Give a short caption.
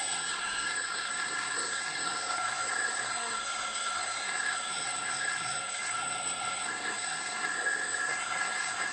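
Aérospatiale Gazelle helicopter in flight, heard from inside the cabin: its Astazou turbine and rotors make a steady, loud rushing drone with several high whining tones on top.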